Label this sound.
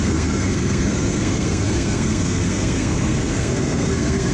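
burner blower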